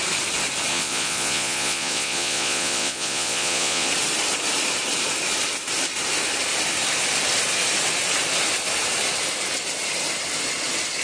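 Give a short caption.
Heavy tropical downpour: dense, steady hiss of rain falling on the ground, plants and roof.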